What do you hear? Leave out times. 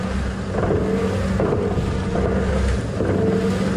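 Tractor engine and a tow-behind lime spreader running steadily while spreading lime, a constant drone at one even pitch.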